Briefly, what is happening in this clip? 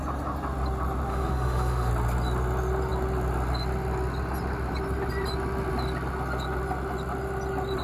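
The diesel engine of a Komatsu D31P crawler bulldozer working steadily under load, with light regular ticking over the drone.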